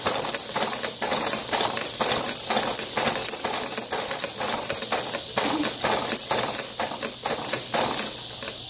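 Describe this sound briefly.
Fisher-Price Jumperoo baby bouncer rattling and clattering over and over as a baby bounces in it: its springs, frame and attached plastic toys knocking with each bounce in a rapid, uneven run of clicks.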